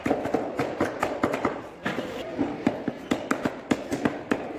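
Butcher's cleaver chopping chicken on a wooden chopping block: rapid, irregular chops, several a second.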